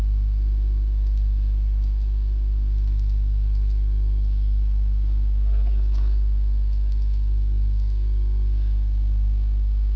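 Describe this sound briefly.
Steady low electrical mains hum picked up by the recording microphone, the loudest sound throughout, with faint computer mouse and keyboard clicks now and then.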